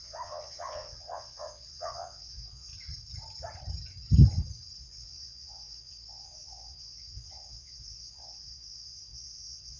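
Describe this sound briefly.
Greater coucal calls.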